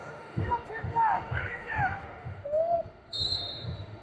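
Arena sound of a wrestling bout: repeated dull thuds on the wrestling mats and voices calling out, echoing in a large hall, with a steady high whistle tone starting near the end.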